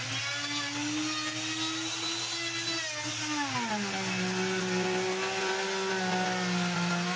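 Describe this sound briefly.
Handheld electric router starting up and running a profile along the edge of a pine cabinet door.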